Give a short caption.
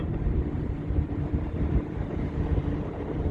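Lamborghini convertible driving on the road, its engine running steadily under way over tyre and road rumble, heard with the roof open.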